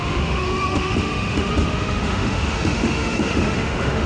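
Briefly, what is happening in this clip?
JR West 323 series electric train pulling away from the platform: its motor whine rises steadily in pitch as it accelerates, over rumble and a running clatter of wheels over rail joints.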